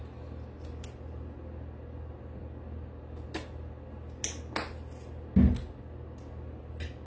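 Scattered clicks and taps from a craft paint bottle being handled on a worktable, with one louder knock a little past halfway.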